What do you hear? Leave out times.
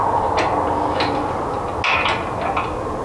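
Steel pallet fork tines and fork frame clanking as the tines are moved and set by hand: sharp metal clanks, each with a brief ring.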